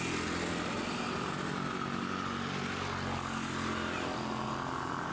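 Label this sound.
vehicle engine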